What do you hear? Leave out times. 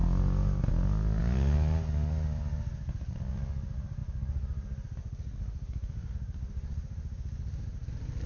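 Trials motorcycle engines on a steep dirt climb.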